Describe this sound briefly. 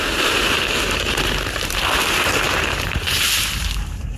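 Rustling of leaves and twigs brushing against the phone as it is carried through a jujube tree's low branches, with handling noise and a few sharp clicks.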